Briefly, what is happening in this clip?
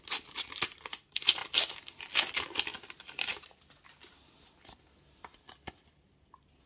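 A Panini sticker packet being torn open.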